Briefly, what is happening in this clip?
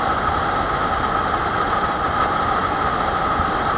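Steady rush of a small forest waterfall and stream cascading over rocks.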